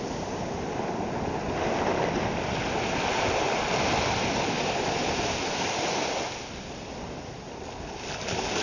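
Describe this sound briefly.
Ocean surf breaking and washing up a sandy beach.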